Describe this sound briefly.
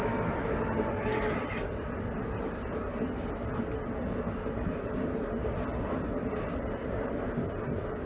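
Konstal 803N tram running along its track, heard from the driver's cab: steady running noise of the wheels on the rails and the motors.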